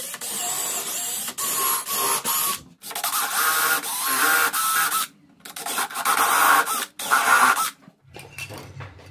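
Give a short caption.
Makita cordless drill running in several bursts with short pauses, drilling into a plywood edge.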